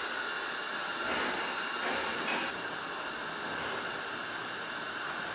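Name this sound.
ship ventilation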